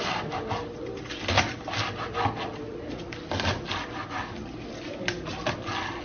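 Chef's knife chopping kale on a wooden cutting board: rapid, irregular strokes, the blade crunching through the leaves and knocking on the board, with some scraping.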